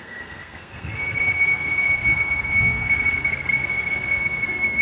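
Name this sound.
whine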